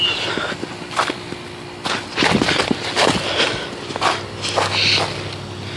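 Footsteps on fallen leaves lightly covered in snow, about eight steps at an unhurried walking pace.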